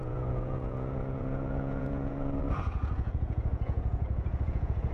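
Motorcycle engine running at steady road speed with a slowly rising drone, then about three seconds in the throttle closes and it drops to a low, uneven rumble as the bike slows down.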